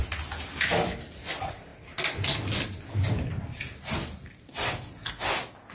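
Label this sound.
broom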